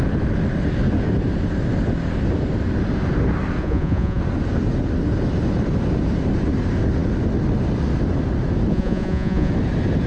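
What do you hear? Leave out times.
Steady road noise of a car being driven: low engine and tyre rumble mixed with wind noise.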